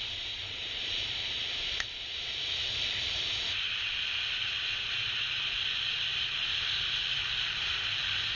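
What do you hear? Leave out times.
Dirt bike engine running at riding speed on a gravel track, with strong wind rush on the microphone.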